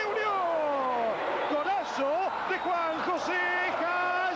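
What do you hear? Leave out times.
A football commentator's drawn-out goal cry.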